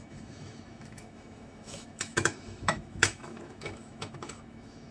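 Light clicks of a screwdriver turning out the small screws of a car-speaker crossover's plastic cover. There is a handful of sharp clicks, most of them between two and three and a half seconds in.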